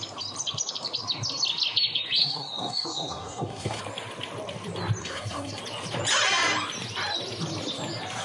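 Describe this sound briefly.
Flour being sifted through a hand-shaken wooden sieve over a stainless steel bowl: a soft rustle with many small taps. Birds chirp in the background.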